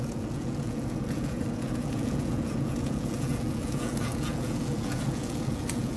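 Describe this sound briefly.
Pellet smoker running with a steady hum, with a few sharp clinks of a metal spatula against the grill grate as the meat is lifted off.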